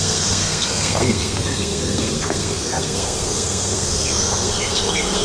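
Honeybees buzzing steadily around the open hives. Near the end a bird calls a quick run of short falling notes, about three a second.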